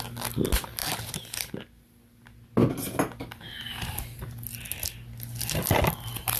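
Plastic shrink-wrap being torn and crinkled off a DVD case: irregular crackles and sharp clicks that grow busier in the second half. There is a moment of dead silence about one and a half seconds in.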